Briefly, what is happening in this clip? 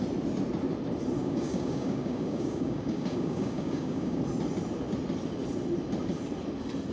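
ER9M electric multiple unit approaching and passing close by, with a steady low electric hum throughout.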